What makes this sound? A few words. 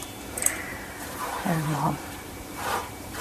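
handling noise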